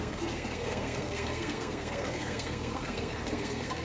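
Water splashing steadily from a small garden fountain, over a steady low hum. A single sharp knock right at the end.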